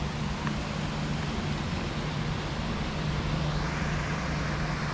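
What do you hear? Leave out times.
Waterfall pouring into a pool, a dense steady rush of falling water.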